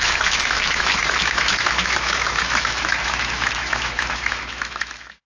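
Audience applauding: many hands clapping at once. It cuts off suddenly near the end.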